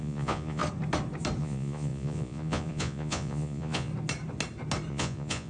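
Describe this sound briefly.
Mechanical power hammer pounding a red-hot steel block held in tongs, forging a pickaxe head.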